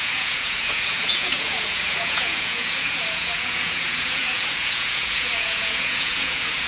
Rue des Prisons, Limoges, France - Starlings - étourneaux
Thousands of starlings gathering in the trees at night.
Un bon millier d'étourneaux se rassemblent dans les arbres.
Tech Note : Sony PCM-M10 internal microphones.